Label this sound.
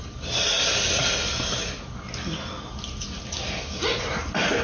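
cough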